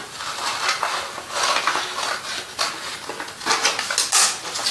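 Scissors snipping through a sheet of paper, then the paper rustling as it is handled, with one sharper click near the end.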